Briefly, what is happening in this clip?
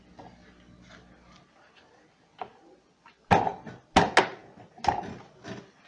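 About seven sharp knocks and clacks of hard plastic on the wet/dry vacuum's housing as it is handled and pressed together.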